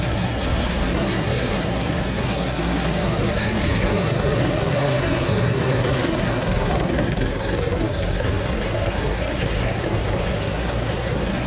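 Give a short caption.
Racing kart engine heard from on board at race pace, running continuously with its note rising and falling as the kart accelerates and slows through the corners.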